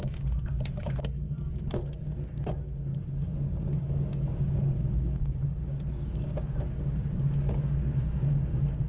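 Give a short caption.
Wind buffeting a bike-mounted camera's microphone over a steady low rumble of road-bike tyres on asphalt, riding in a racing pack.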